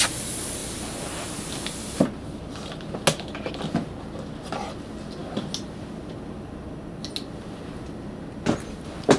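A pen-type atmospheric-pressure plasma nozzle hissing as its jet is played over a glass cover slip. The hiss drops after about half a second and cuts off about two seconds in. A few light clicks and taps of handling follow.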